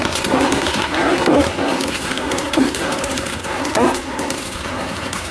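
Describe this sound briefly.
Homemade magnet torque amplifier rig running, turned by a gearhead motor.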